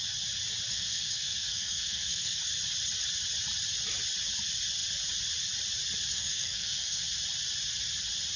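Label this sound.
insects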